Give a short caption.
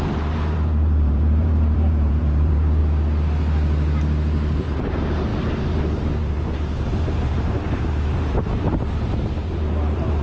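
A fishing boat's engine running steadily under way, with water rushing past the hull and wind on the microphone.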